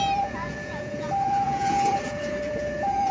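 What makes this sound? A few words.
level crossing alarm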